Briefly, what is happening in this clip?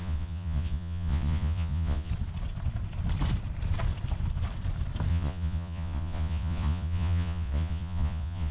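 Bicycle rolling along a gravel trail: a steady low rumble of wind and vibration on the microphone, with the crunch and rattle of the tyres over gravel and small bumps.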